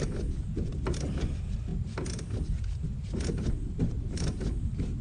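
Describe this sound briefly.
Socket ratchet wrench being worked back and forth on a bolt.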